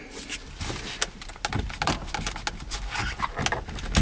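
A Torx screwdriver levering the airbag's metal retaining bar behind a steering wheel: irregular small clicks and scrapes of metal and plastic, with sharp clicks about two seconds in and again near the end as the airbag clip is worked free on one side.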